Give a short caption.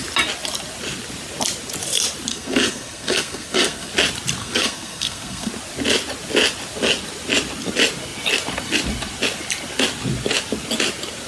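Soft, close-miked eating sounds.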